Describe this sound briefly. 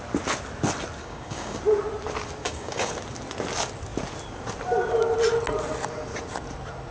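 Footsteps on concrete, irregular.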